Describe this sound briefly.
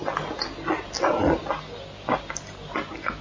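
Close-up crunching and chewing of mouthfuls of shaved ice dusted with matcha powder.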